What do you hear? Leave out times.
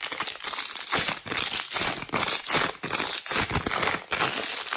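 Slime being handled by hand.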